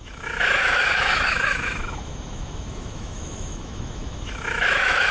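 A cat calling twice, each call drawn out for about a second and a half, over a steady low background hiss.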